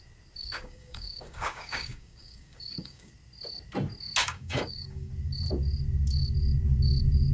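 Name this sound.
cricket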